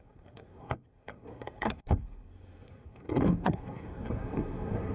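Sharp clicks and knocks of the sun visor and interior trim being handled in a 2008 Mercedes-Benz E63 AMG cabin. Two loud clunks of the door handle and latch come about three and a half seconds in. A steady rush of outside noise then grows as the driver's door opens.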